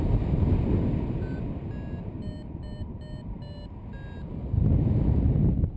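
A paragliding variometer beeps in a quick run of short tones, about two a second for around three seconds, the sound a vario makes when the glider is climbing in lift. Heavy wind noise rumbles on the microphone underneath, easing while the beeps sound and coming back strongly near the end.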